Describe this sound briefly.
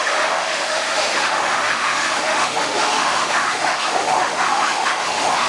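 Plasma cutting torch on a CNC plasma table (Hypertherm Powermax45 XP) cutting steel plate: a loud, steady hiss of the arc and air.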